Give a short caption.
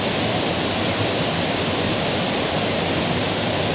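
The Rhine Falls, Europe's largest waterfall, rushing steadily: a dense, unbroken noise of the river pouring over the falls and churning through the rapids.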